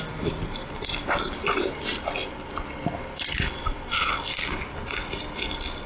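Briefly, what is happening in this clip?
Close-miked chewing and biting of a soft egg breakfast sandwich: wet mouth clicks and smacks, with a few sharper bites.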